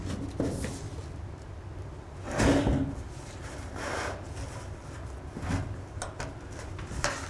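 A sheet-metal roofing panel being handled and shifted over the valley flashing: scraping and rustling of metal against metal, with a few sharp clicks near the end.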